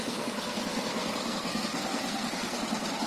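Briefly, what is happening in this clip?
Power tiller's single-cylinder diesel engine running steadily.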